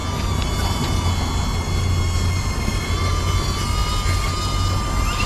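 Steady low outdoor rumble with a faint thin whine over it, and a single short click near the end.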